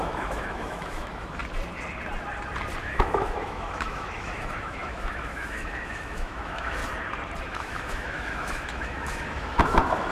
Wintertime in Helsinki, by the end of the nighty day. Some public spaces are transformed into ice hockey stadium. Walking along the street, one can hear the sound of pucks shocking on the wood borders, the comments on the sport radio & the screams of the players reverberated on the buildings around. Snowy environment can also be heard in the footsteps & specific sound of cars & trams rolling by.